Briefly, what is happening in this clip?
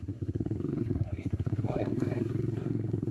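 Motorcycle engine running steadily while riding over a rough, muddy dirt road.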